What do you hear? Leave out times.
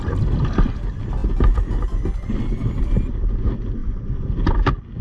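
Steady low rumble of wind on the microphone and water against a kayak hull under way.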